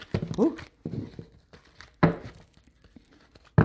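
Tarot cards being handled and shuffled by hand, with short sharp card taps about a second in, a little past two seconds, and near the end.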